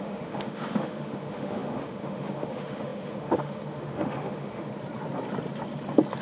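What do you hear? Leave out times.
Nautor's Swan 46 sailing yacht under way through calm water: a steady low running hum with water moving along the hull. A handful of light clicks and knocks are scattered through it.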